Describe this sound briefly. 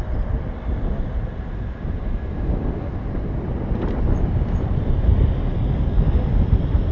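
Road and wind noise from a BMW i3s electric car driving along a paved road: a steady low rumble with no engine note.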